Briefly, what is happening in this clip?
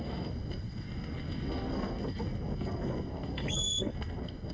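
Steady low rumbling of wind on the microphone and handling noise as the camera is carried outdoors.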